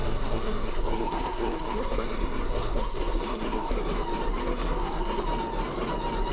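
Computerised embroidery machine stitching a free-standing lace motif: a rapid, even needle clatter over a motor whine that wavers slightly in pitch, with a low steady hum beneath.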